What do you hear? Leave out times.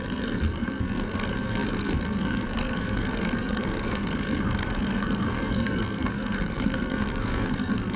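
Steady rush of wind over the microphone of a handlebar-mounted camera on a moving road bike, mixed with the hum of the tyres on asphalt.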